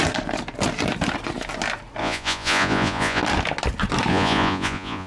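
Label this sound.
foil pouch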